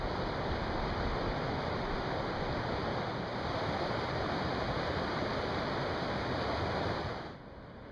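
Mountain river rushing steadily over its stony bed, dropping to a quieter level near the end.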